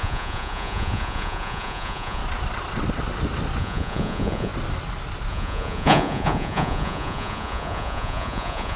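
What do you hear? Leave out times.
Heavy diesel truck engine running with a steady low rumble.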